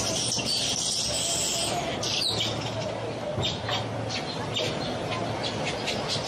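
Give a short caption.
Wild birds chirping and calling.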